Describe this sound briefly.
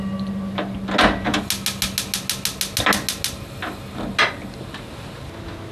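Rinnai gas stove fish grill being used: the rack rattles and the grill drawer shuts with a knock.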